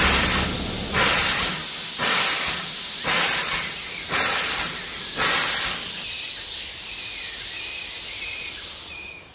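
Steam locomotive letting off steam: a loud hiss in puffs about once a second, settling into a steady hiss that dies away near the end.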